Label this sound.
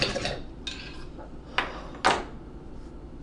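bong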